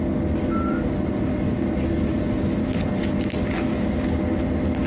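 A kitten biting and clawing at a knitted sock, making faint scratches and small ticks, with one sharper tick about three and a half seconds in, over a steady low hum.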